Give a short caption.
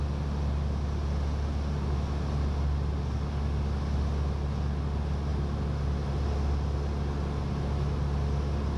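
Single-engine light aircraft's piston engine and propeller droning steadily in flight, heard from inside the cabin.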